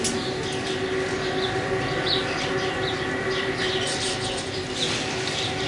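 Polar bear cub humming steadily while suckling from its mother: the even, pitched nursing hum that bear cubs make at the teat. Short high chirps come and go over it.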